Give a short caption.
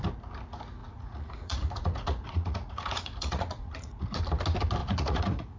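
Computer keyboard typing.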